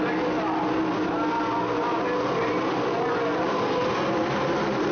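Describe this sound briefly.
A field of IMCA modified dirt-track race cars running on the oval, a steady loud engine noise whose pitch rises and falls as the cars go through the turns.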